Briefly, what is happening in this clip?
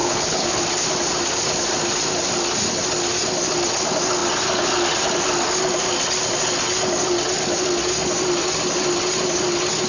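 Heidelberg GTO 46x32 single-colour offset printing press running at speed: a steady mechanical clatter over a constant hum.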